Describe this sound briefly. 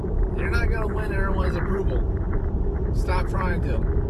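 Steady road and engine noise inside a moving car's cabin, a constant low rumble and hiss.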